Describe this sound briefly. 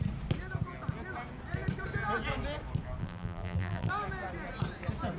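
Footballs being kicked on a grass pitch in a passing drill: a dozen or so sharp thuds at irregular intervals, amid shouting voices.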